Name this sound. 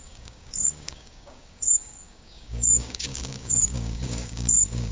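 hummingbird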